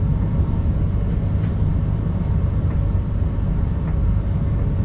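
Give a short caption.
Forchbahn electric commuter train running along its line, heard from the driver's cab: a steady low rumble of wheels on rail.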